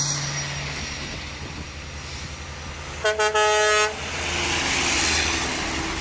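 Heavy trucks' diesel engines rumbling as they drive past close by. About three seconds in, a truck's horn sounds in a few quick blasts.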